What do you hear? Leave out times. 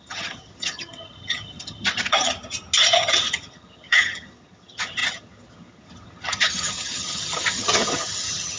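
Water poured and splashing into the stainless-steel cup of a gravity-feed spray gun, with clinks of metal as the cup is handled.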